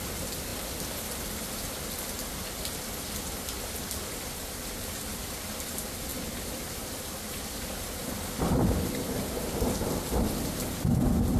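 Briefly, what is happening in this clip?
Steady rain falling on pavement and foliage.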